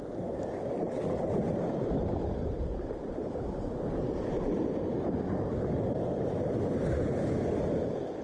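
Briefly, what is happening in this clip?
Steady wind noise on the microphone mixed with small surf waves washing onto the beach.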